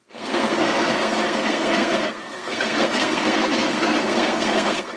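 Drill press boring a hole through a steel plate, the bit cutting steadily with a dense grinding noise that eases briefly about two seconds in and again near the end.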